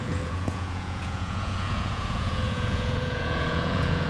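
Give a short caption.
Komatsu PC-40 mini excavator's diesel engine running steadily.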